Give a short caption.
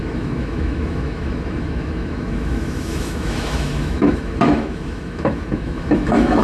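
Brass antique pieces, a pipe and a door knocker, knocking and clinking against each other and the wooden tabletop as they are handled.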